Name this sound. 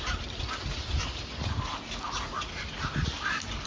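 animal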